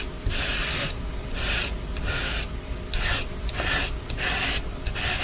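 A soft chalk pastel stick rubbed across drawing paper in quick repeated strokes: a faint, dry, scratchy rasp with each stroke, coming in a steady rhythm of roughly one or two a second.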